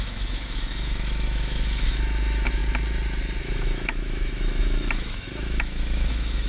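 Pit bike engine running at steady throttle, heard from a camera on the bike with wind buffeting the microphone. Several sharp clicks of rattling over the rough dirt track, the loudest about three and a half and five and a half seconds in, and the engine sound drops briefly about five seconds in.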